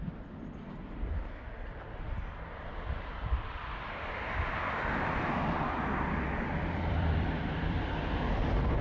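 Airplane flying over: a rushing engine noise that swells about three and a half seconds in, holds for several seconds, then slowly fades.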